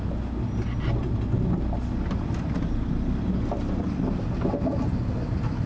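Fire truck's diesel engine running at low speed, heard from inside the cab, a steady low rumble. Over it the cab rattles and overhanging branches brush and knock against the windshield and body in scattered clicks.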